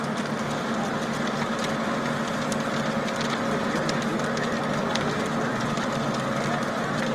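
Fire engine running steadily as it drives its pump, with a building fire crackling and giving off scattered sharp pops.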